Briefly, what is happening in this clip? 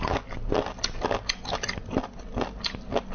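Close-miked eating: biting, chewing and crunching through pieces of a sour-spicy, hand-deboned dish, with many small irregular wet crackles and clicks and a faint low hum beneath.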